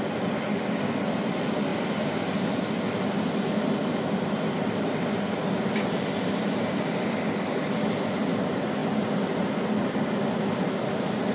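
Steady background hum with a noisy hiss, unchanging throughout, and a single faint click about five and a half seconds in.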